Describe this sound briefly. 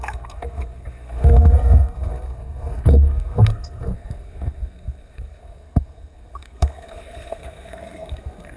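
Water moving around a submerged underwater camera: low, irregular rumbling with scattered sharp knocks and clicks, louder in stretches.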